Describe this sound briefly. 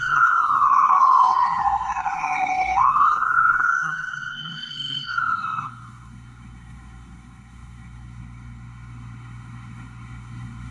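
Emergency siren of a brush fire truck.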